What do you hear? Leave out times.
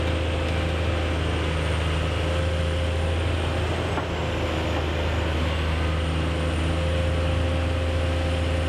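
High-reach demolition excavator's diesel engine running steadily under load, with a faint high whine that rises and falls as the boom moves.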